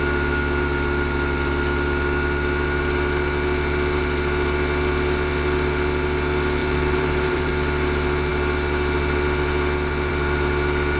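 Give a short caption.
Kolb Firestar II ultralight's engine and propeller droning steadily in flight.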